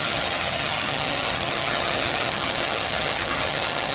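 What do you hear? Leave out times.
Steady rush of a wide cascade of water pouring over a curved wall into a pond.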